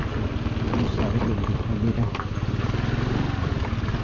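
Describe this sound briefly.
A vehicle's engine running steadily at low speed, a constant low hum under road and wind noise.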